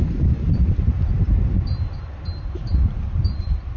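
Wind rumbling and buffeting on the microphone, with a wind chime ringing faintly a few times in short, high, steady tones.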